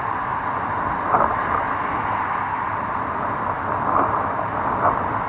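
Surf on a sandy beach: small waves breaking and washing in, a steady rushing noise with a couple of brief louder moments.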